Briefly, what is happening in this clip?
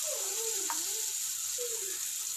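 Jackfruit appam batter sizzling steadily as it fries in hot ghee in a pan.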